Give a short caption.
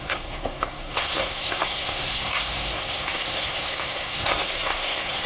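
Frying green chillies and onions in hot oil in a kadai, with a steel spoon scraping and tapping the pan.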